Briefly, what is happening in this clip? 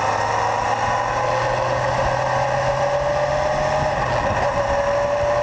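Kawasaki Zephyr's air-cooled inline-four engine running under way, its pitch rising and falling slowly as the throttle opens and closes through the bends, over steady wind and road noise.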